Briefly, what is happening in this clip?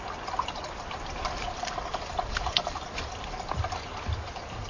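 Small garden-railway waterfall trickling steadily. Occasional soft scuffs and pats come from hands pressing soil around a newly planted bush.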